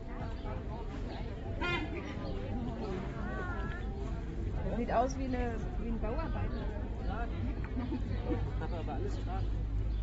people gathering at the sunday fleemarket at Lohmühle laager
(SD702 DPA4060)